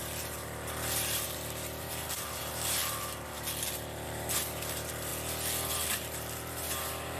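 Backpack brush cutter engine running steadily at working speed, its blade slashing through thick cogon grass, with irregular sharp hissing surges each time the blade bites into the stalks.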